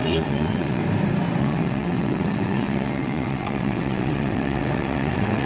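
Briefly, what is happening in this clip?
Street traffic: motorbikes and cars passing close by on a wet road, their engines running.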